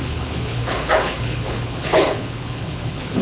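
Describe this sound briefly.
Steady hiss from a wok of rice and vegetables cooking over a lit gas burner.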